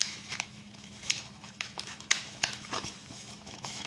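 Paper booklet being handled and opened, its pages rustling with a series of short, sharp crinkles.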